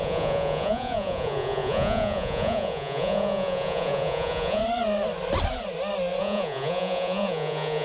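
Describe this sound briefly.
Brushless motors and propellers of a quadcopter with 2650 kV motors, heard from its onboard camera: a loud whine whose pitch rises and falls constantly with the throttle.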